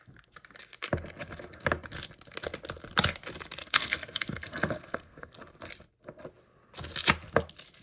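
A small miniature-toy blind box being opened by hand: a dense, irregular run of clicks and crackles from its cardboard and plastic packaging, with a short pause near the end before a few more clicks.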